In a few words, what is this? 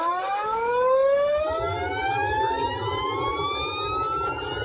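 jet engine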